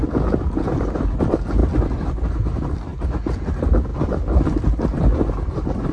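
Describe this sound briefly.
A trash can being hauled over thick, coarse gravel: a continuous loud rattling rumble, with footsteps crunching on the stones.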